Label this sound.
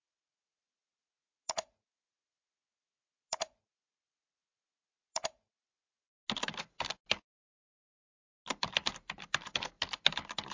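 computer keyboard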